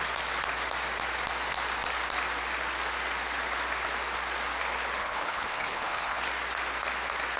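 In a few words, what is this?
applause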